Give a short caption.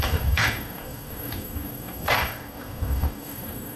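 Keystrokes on a Commodore 64 keyboard typing a LOAD command.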